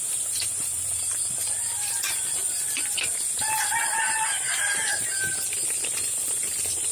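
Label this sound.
rooster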